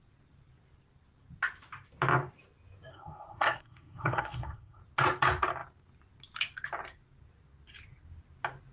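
Eggs being cracked on the rim of a mixing bowl: a series of short, sharp taps and shell cracks with small clinks against the bowl, the loudest a close pair about midway.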